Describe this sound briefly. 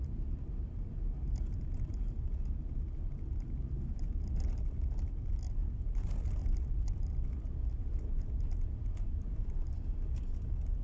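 Steady low road rumble heard inside a car driving on a snow-packed road, with scattered short crackles and ticks over it.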